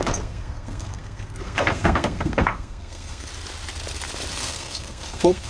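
Dry grass and dead leaves rustling and crunching as the ground cover is disturbed by hand and underfoot while searching for snakes. A cluster of sharp crackles comes about one and a half seconds in, with softer rustling later.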